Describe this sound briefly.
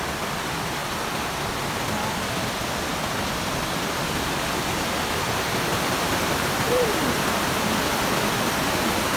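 A small waterfall cascading over rocks in a forest stream, a steady rush of water.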